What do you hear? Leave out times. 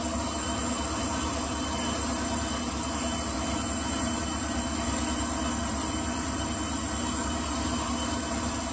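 Automatic kitchen-towel rewinding and edge-embossing machine running at steady speed: a steady mechanical hum with high, steady whining tones.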